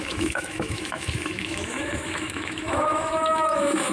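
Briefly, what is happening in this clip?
Chopped onion sizzling and crackling as it fries in hot oil in an aluminium pot, stirred with a wooden ladle, with a few sharper pops and clicks.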